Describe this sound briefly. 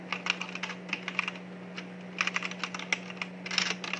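Typing on a backlit mechanical keyboard.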